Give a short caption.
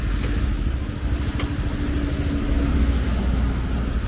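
City street traffic: cars and buses going by with a steady low engine and road rumble.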